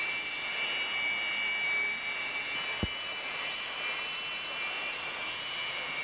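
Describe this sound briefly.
Jet turbine engines running steadily on the ground, a constant rushing hiss with a high multi-tone whine.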